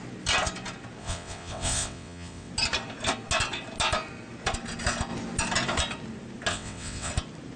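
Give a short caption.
Steel carriage bolts, nuts and a steel side sheet clinking, knocking and scraping as they are fitted by hand to a tractor shovel's wall and blade pivot arm: many short, irregular metallic clicks.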